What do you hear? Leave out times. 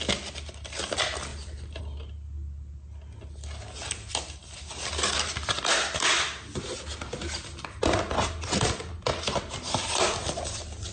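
A plastic DVD case being handled and opened close to the microphone: scraping and rustling, broken by sharp clicks.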